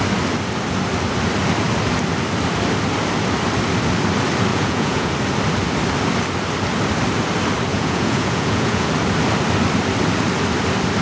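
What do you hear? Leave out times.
Mountain creek rushing over boulders in white-water cascades, a loud, steady rush of water with no pauses.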